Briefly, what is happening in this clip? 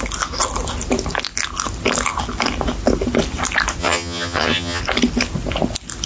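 Close-up chewing and crunching of a chocolate cream-filled choux pastry with a crumbly topping.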